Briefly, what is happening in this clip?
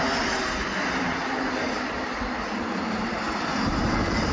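Several Rotax two-stroke racing karts coming through a corner one after another, each engine note rising in pitch as it accelerates out, overlapping into a dense buzz when the pack passes closest.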